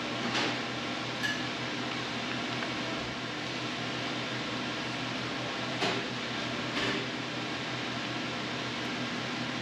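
Steady mechanical hum, like a fan or ventilation unit running, with a few brief soft knocks or rustles.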